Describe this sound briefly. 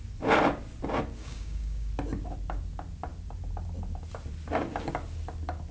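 Hand-held outside micrometer being handled and closed on an aluminium part on a wooden bench: a few rubbing and shuffling handling sounds.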